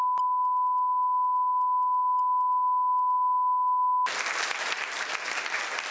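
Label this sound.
beep tone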